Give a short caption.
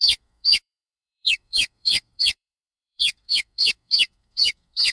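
Chicks peeping loudly: about two dozen short, high peeps, each falling in pitch, in quick runs with brief pauses between.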